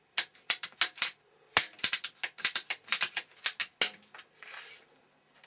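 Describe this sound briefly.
Irregular clicks, knocks and short scrapes of hands working with tools and fittings.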